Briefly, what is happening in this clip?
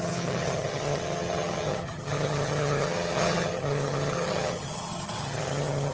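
Several full-size V8 demolition derby cars revving hard, engines rising and falling in pitch as they push and ram one another, with a few sharp bangs of car bodies colliding.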